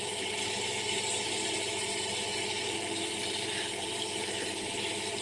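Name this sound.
tap water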